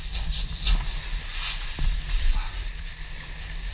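Small waves washing up a pebble beach, with wind rumbling on the microphone.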